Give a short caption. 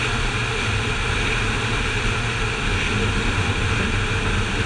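Turbocharged Corvette engines running at a steady cruise, alongside a constant rush of wind and road noise. The loudness stays even, with no hard full-throttle pull.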